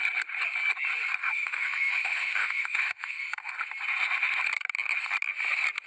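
Water rushing and splashing into a ditched airplane's cabin, with a dense clatter of knocks and jostling as people scramble, over a steady high tone. The sound is thin and tinny, with no low end.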